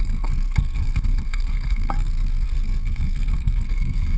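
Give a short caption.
Steady wind rumble and tyre noise of a road bike riding, heard through a bike-mounted action camera.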